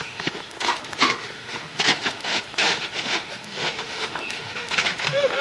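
Wrestlers scuffling on grass, with indistinct shouting and a run of sharp knocks and thuds.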